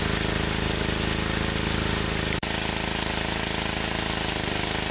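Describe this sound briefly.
Small engine-driven water pump running steadily. Its sound shifts abruptly several times to a slightly different steady note.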